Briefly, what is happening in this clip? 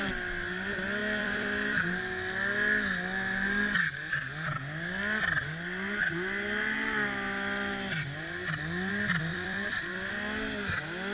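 Turbocharged Yamaha SR Viper M-TX snowmobile's four-stroke three-cylinder engine revving up and down as the throttle is worked under load in deep powder, over a steady hiss.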